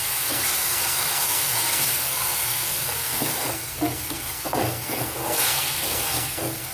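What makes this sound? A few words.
frying pan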